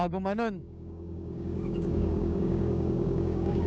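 Motorcycle engine idling steadily close to the microphone, an even low hum.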